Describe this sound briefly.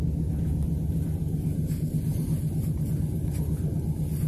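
Steady low rumble inside the passenger car of a Lastochka (Siemens Desiro RUS) electric train running at speed, with a few faint clicks.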